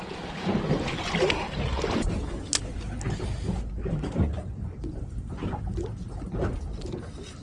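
Water and wind noise around a small fishing boat, with scattered soft knocks and handling sounds. The noise is fuller in the first half and quieter after.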